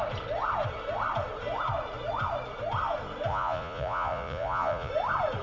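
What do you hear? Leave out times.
Police car siren on a fast yelp, heard from inside a car.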